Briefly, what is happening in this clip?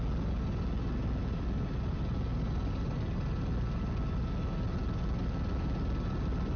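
Helicopter engine and rotor noise heard from inside the cabin in flight: a loud, steady drone with a heavy low rumble.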